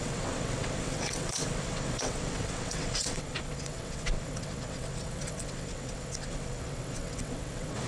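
Four short, sharp clicks of small parts being handled as a propeller is fitted onto the output shaft of a model twin Wankel rotary engine, the first the loudest. A faint steady hum runs underneath.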